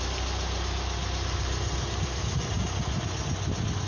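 A vehicle engine idling with a steady low hum. Irregular low thumps come in over the second half.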